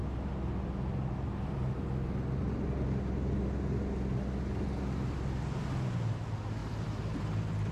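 Boat's outboard motor running steadily, its low note changing about five and a half seconds in.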